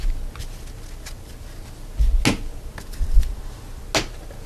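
Three sharp clicks and a few soft thumps on a tabletop as trading cards and card boxes are handled and set down.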